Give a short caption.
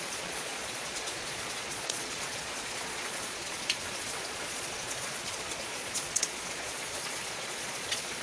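Wood campfire burning with irregular sharp crackles and pops over a steady hiss of falling rain.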